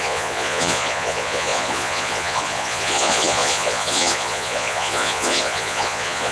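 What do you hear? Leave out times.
Fast-flowing river water running steadily.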